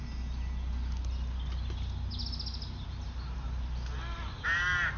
Soundscapes > Urban
A recording in a residential area.
ambience, birds, Field, recording, residential, traffic